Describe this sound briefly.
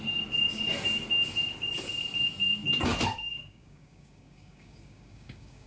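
Fuxing high-speed train's passenger door closing.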